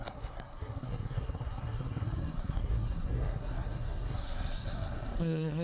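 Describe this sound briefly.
Vehicle riding along a rough road, heard from on board: a loud, steady low rumble of engine and road noise.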